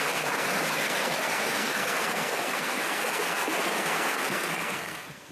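Mountain stream rushing over rocks in shallow rapids: a steady, loud rush of water that dies away near the end.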